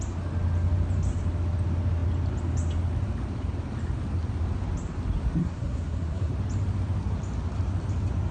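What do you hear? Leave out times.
Evening outdoor ambience.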